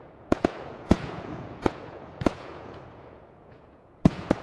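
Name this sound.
fireworks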